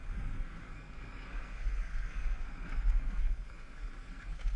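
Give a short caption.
Wind buffeting the microphone of a helmet-mounted camera during a downhill mountain bike descent on a dry dirt trail, a heavy steady rumble. Tyre noise on the dirt runs underneath, with scattered clicks and rattles from the bike.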